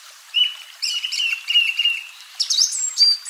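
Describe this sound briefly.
Birdsong: many short chirps, whistled notes and quick trills from several birds.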